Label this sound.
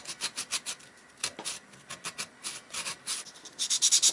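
hand saw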